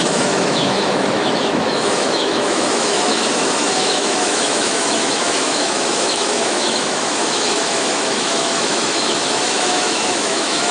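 Steady city ambience: an even wash of distant traffic noise, with scattered faint high chirps above it.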